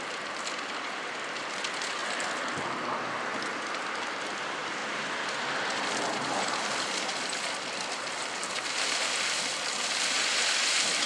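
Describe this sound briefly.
Dump truck tipping a load of gravel.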